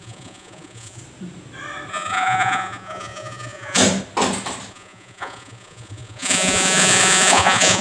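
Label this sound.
sewing machine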